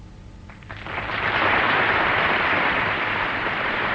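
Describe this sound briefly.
An audience applauding.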